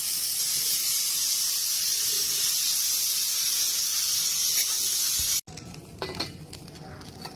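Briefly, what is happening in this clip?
Beef steaks sizzling in their fat on a flat steel teppanyaki griddle.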